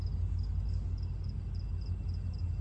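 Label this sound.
cricket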